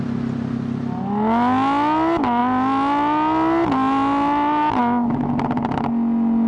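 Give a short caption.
2015 Lamborghini Huracán LP610-4's 5.2-litre V10 through the optional racing exhaust with the valves open in Sport mode.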